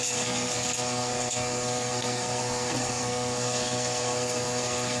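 Air-over-hydraulic hoof-trimming chute's power unit humming steadily, with a few faint clicks and knocks.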